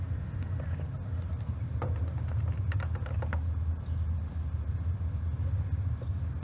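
Steady low rumble with a few short clicks and knocks about one and a half to three seconds in.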